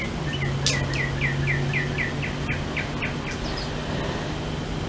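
A bird trills a quick run of about a dozen short chirps, about four a second, over a faint trickle of gasoline pouring from a jerry can's spout into a small plastic gas tank.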